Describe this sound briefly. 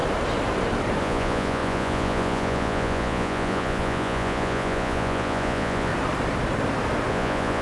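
Steady city street ambience: a continuous wash of traffic noise with faint voices of passers-by.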